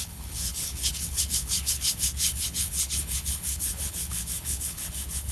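A swab loaded with grey fountain pen ink scrubbed rapidly back and forth across a paper card, a faint scratchy rubbing of about seven even strokes a second from about half a second in.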